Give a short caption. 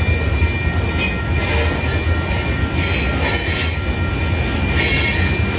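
Covered hopper cars of a freight train rolling past at steady speed: a continuous low rumble of wheels on rail, with thin steady high squealing tones from the wheels and scattered short clicks and clanks.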